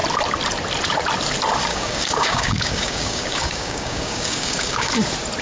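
Hands groping and splashing in shallow muddy water, with scattered small splashes and trickling.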